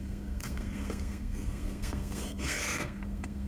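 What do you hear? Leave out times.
Close-up handling of stickers and paper while decorating a journal: irregular crinkles, peels, taps and small scrapes, some louder than others. A steady low hum runs underneath.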